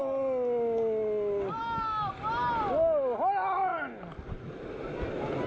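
Rafters yelling while running a rapid: one long cry sliding down in pitch over the first couple of seconds, then several shorter shouts. Rushing white water fills the second half.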